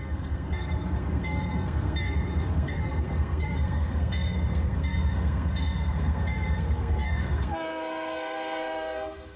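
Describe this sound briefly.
BNSF GE C44-9W diesel-electric locomotive (16-cylinder 7FDL engine) approaching, its engine rumble growing louder as it nears. It sounds its multi-chime air horn.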